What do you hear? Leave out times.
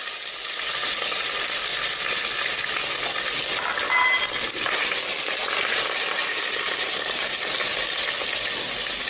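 Chopped chicken dropped into oil and sugar browned to a caramel in a steel pot, sizzling hard.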